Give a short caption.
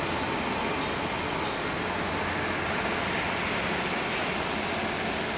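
A diesel multiple-unit train passing close by on the adjacent track.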